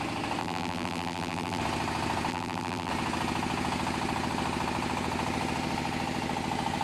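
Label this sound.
diesel engine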